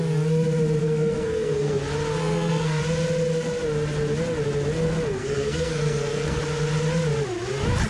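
Motor of a radio-controlled vehicle running at speed: a steady whine that wavers up and down in pitch with the throttle, over a rushing noise. Near the end the pitch drops and the motor cuts off, followed by a couple of sharp knocks.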